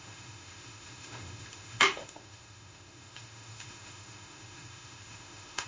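Onions, ginger-garlic paste and spices sizzling steadily in hot oil in a kadai, with one sharp knock of a spoon against the pan about one and a half seconds in and a lighter click near the end.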